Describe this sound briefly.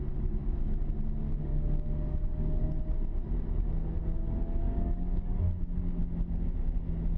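Subaru Impreza's flat-four engine heard from inside the cabin at track speed, its note rising and falling over a heavy low rumble of road and wind noise.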